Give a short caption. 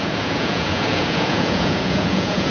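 Ocean surf breaking and washing over coastal rocks: a steady, loud rush of white water.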